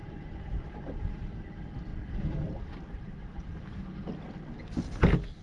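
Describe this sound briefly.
Steady low rumble and wash of a small boat at sea.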